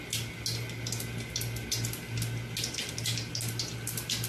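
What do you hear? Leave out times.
Seeds sizzling in hot oil in a kadai.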